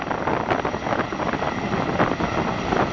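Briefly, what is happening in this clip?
Sikorsky S-64 Skycrane helitanker hovering low over the water to take on water through its snorkel: steady rotor and turbine noise with a thin high whine.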